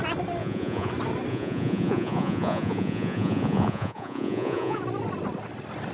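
A two-wheeler's engine runs steadily while riding along a street, with wind on the microphone and faint, indistinct voices. About three and a half seconds in, the sound cuts abruptly to mostly wind noise.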